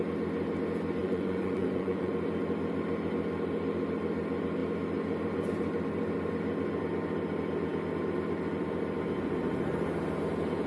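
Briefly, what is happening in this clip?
Engine running steadily, a constant-pitched drone.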